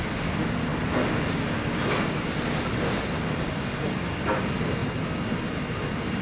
New Taipei City, Taiwan - Construction
9 November